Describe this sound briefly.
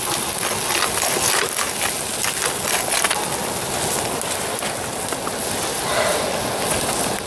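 Wood campfire crackling, with scattered sharp pops over a steady hiss.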